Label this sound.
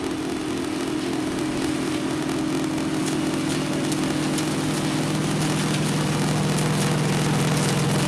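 corn harvester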